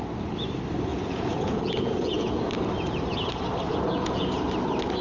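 Marching soldiers' hard shoes clicking on a stone plaza: scattered sharp footfalls that begin about a second in and come more often toward the end.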